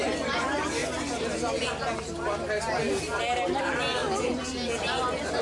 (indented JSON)
{
  "title": "Largo da Estação, Pinhão, Portugal - Estação, Pinhão, Portugal",
  "date": "2014-02-18 12:30:00",
  "description": "Estação, Pinhão, Portugal Mapa Sonoro do Rio Douro Railway Station, Pinhao, Portugal Douro River Sound Map",
  "latitude": "41.19",
  "longitude": "-7.55",
  "altitude": "87",
  "timezone": "Europe/Lisbon"
}